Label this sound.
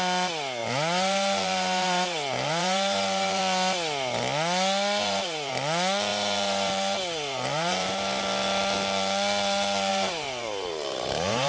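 chainsaw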